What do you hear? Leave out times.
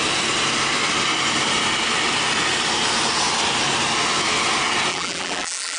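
An old vacuum cleaner running steadily, its hose nozzle sucking lint off the plastic-mesh lint filter of a tumble dryer.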